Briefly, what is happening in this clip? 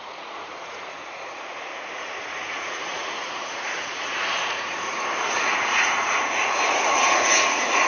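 ATR 72 twin-turboprop airliner on final approach, its engine and propeller drone growing steadily louder as it nears.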